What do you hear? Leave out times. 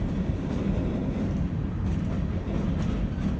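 Loaded coal train's hopper cars rolling slowly past, a steady low rumble of steel wheels on the rails.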